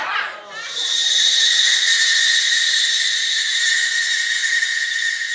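A brief snickering laugh, then a steady, shrill high-pitched drone holding two even tones over a hiss, continuing to the end.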